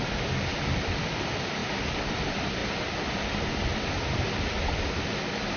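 Small waterfall rushing steadily over a rock ledge into a pool, an even wash of water noise that cuts off suddenly near the end.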